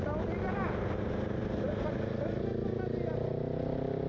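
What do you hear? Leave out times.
Kawasaki Ninja ZX-10R inline-four sport bike engine running on the road.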